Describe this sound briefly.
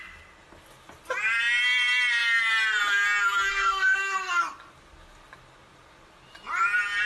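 A domestic cat meowing in three long, drawn-out calls: the first rising in pitch.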